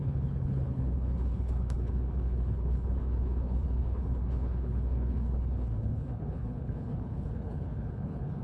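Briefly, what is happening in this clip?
Cummins ISMe335-30 straight-six diesel engine of a Transbus Trident Enviro 500 double-decker bus idling at a standstill, a steady low rumble.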